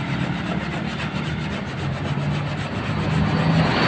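Hand wet-sanding of primer on a car body panel: sandpaper rubbing back and forth over the wet surface. Street traffic rumbles steadily underneath, growing louder near the end.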